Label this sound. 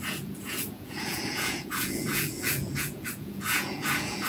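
safety razor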